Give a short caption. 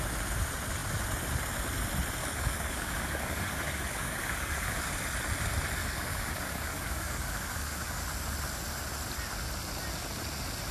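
Steady outdoor rushing noise with a low rumble underneath; the hiss slowly shifts in tone, rising and falling, without distinct calls or knocks.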